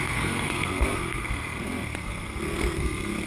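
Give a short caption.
Honda TRX450R quad's single-cylinder four-stroke engine under racing throttle, revving up and falling away again and again as it is ridden hard and eased off, with a few sharp knocks.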